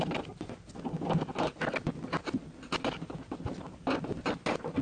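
Quick, irregular small clicks, taps and rustles of hands handling hardware at the cabinet door of a flat-pack computer desk during assembly.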